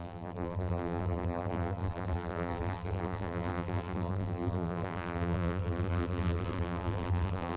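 Wind buffeting the microphone over the steady rumble of a safari vehicle driving on a dirt road.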